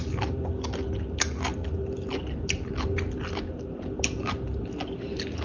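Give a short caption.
Close-miked crunching and chewing of a whole baby dill pickle: irregular sharp crunches as it is bitten and chewed, over a steady faint hum.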